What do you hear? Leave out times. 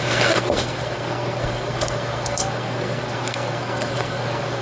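A plastic jersey bag crinkling and a cardboard box being handled.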